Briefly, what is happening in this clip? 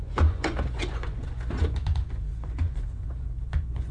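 Irregular plastic clicks and taps as the ribbed hose of a Dyson DC11 canister vacuum is handled, wrapped around the machine's body and pressed into its clips.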